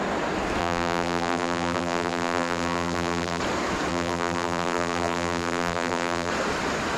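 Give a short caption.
Steady rush of river current running fast over a shallow riffle.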